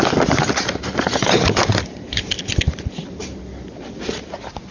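A bag of jerky-bite dog treats being torn open and crinkled by hand: dense crackling for about two seconds, then a few sparser rustles and clicks.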